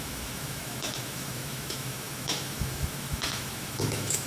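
About five sharp light clicks, spaced irregularly: small hard contacts against a smartphone's glass screen while it is scratched with scissors and wiped.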